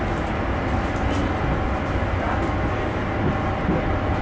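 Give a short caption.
Interior noise of a CAF articulated electric train: a steady hum and rolling noise in the passenger car.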